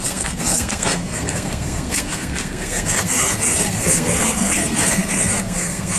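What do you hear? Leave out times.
Cotton swab scrubbing the paint-crusted metal body of an airbrush gun.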